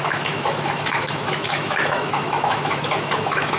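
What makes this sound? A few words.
spoon and bowl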